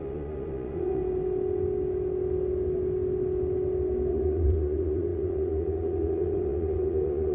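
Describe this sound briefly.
Ship's deck crane working a coal grab: a steady machinery hum over a low rumble, with the hoist winch's whine gliding up and down in pitch as the grab is lowered and hoisted in the hold.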